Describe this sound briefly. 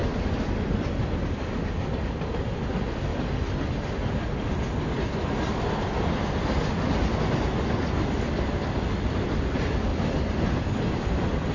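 Freight train cars rolling past: the steady rumble and clatter of steel wheels on rail, with repeated clicking as the trucks cross rail joints.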